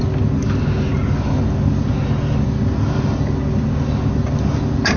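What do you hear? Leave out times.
Light clicks and taps of a carburetor and its throttle linkage being handled and fitted onto a small engine.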